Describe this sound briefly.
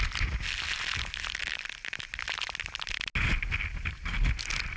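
Gale-force wind of around 40 knots buffeting the camera microphone: an irregular low rumble rising and falling with the gusts, with crackling and a steady hiss.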